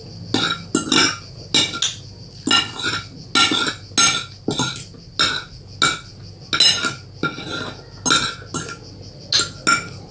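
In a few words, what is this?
cutlery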